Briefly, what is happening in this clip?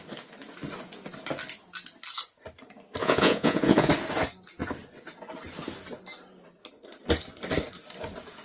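Cardboard shipping box being handled and slit open with a box cutter drawn through its packing tape: irregular taps, knocks, scrapes and rustling.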